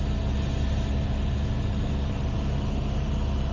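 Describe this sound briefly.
Airbus helicopter's turbine and rotor noise heard inside the cockpit in cruise flight.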